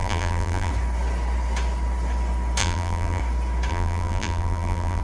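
Two balloon beach-cart tires freewheeling on an axle after a hand spin, one on a dry bushing and one on sealed stainless-steel bearings, with a light tick every half second to a second over a steady low hum.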